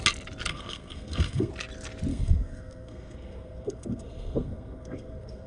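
Steady hum of a fishing boat's electric trolling motor, with scattered clicks and knocks from gear being handled on the boat.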